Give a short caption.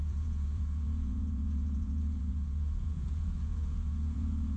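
JAC truck's engine running steadily while under way, a deep, even drone with no change in speed.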